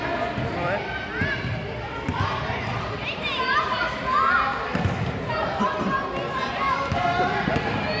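A basketball bouncing several times on a hardwood gym floor, among many children's and adults' voices calling out and chattering, echoing in a large gym.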